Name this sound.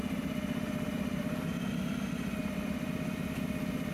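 motorcycle engine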